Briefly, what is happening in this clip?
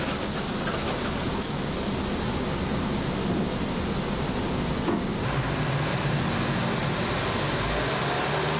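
Car-factory production-line machinery: a steady hiss with a motor whine rising slowly in pitch.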